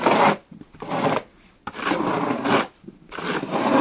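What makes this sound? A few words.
snow shovel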